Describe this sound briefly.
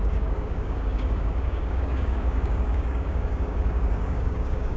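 A harbour ferry under way: a steady low rumble of engine drone and water, with wind buffeting the microphone on the open deck.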